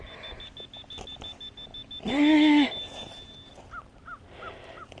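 A handheld metal-detecting pinpointer beeping rapidly on one high pitch, stopping a little before four seconds in. Midway through, a crow gives one loud caw, and near the end a small bird chirps four times.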